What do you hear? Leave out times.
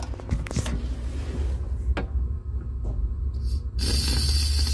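Compressed air hissing out of a dental unit's air hose as the valve on its fitting is opened, bleeding off line pressure after the clinic compressor has been switched off.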